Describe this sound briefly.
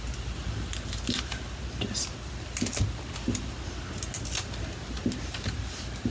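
Light, irregular clicks, taps and paper rustles of small paper craft pieces being handled and positioned on a desk.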